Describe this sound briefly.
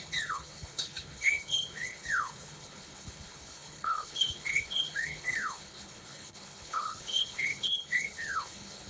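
White-bellied caique whistling a repeated phrase of short chirped notes and falling slurred whistles.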